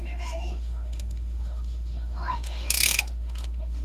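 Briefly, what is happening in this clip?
Beyblade spinning tops launched with ripcord launchers into a plastic stadium dish.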